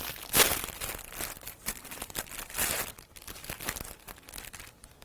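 Plastic wrapper of a crustless sandwich crinkling and tearing as it is opened and handled, in irregular crackling bursts that are loudest about half a second in and again about two and a half seconds in, then die away near the end.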